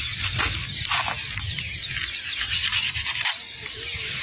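Birds making many quick high chirps, over a low rumble and a couple of sharp clicks.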